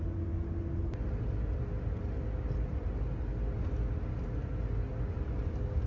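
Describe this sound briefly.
Mercedes-Benz 1626 bus driving, heard from inside the cabin: a steady, loud low rumble of engine and road.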